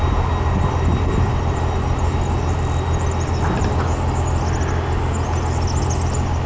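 PKP Intercity ED160 (Stadler FLIRT) electric multiple unit humming steadily at the platform, a low even drone from its electric equipment. Faint high chirps sound over it.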